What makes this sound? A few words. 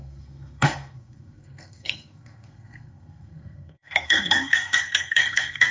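egg beating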